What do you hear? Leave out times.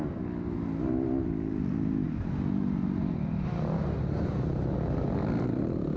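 Dirt bike engine heard from onboard at close range, its revs rising and falling constantly as the rider accelerates and backs off along the track.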